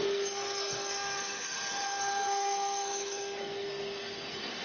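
Twin spindles of a two-head CNC router whining steadily as their bits carve a wooden door panel. A higher-pitched cutting noise joins from about half a second in and fades about three and a half seconds in.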